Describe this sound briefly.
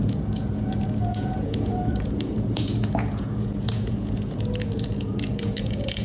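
Lush Dragon's Egg bath bomb fizzing in bath water.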